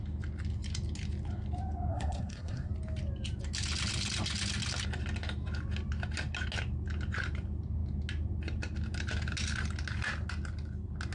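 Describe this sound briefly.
Toys being handled by hand.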